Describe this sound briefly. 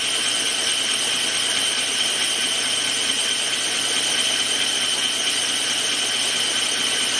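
Metal lathe running under a steady cut, the tool fed into the face of a spinning steam-locomotive wheel and peeling off chips. The sound is a continuous, even machining noise with a steady high whine over it.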